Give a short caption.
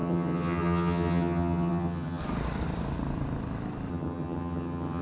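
Motorbikes and cars passing on a wet road, engines running and tyres hissing on the wet asphalt.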